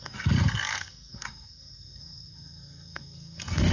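Mitsubishi TL261 two-stroke brush cutter engine being pull-started on its power-assisted recoil starter: two short cranking pulls, one about half a second in and another near the end.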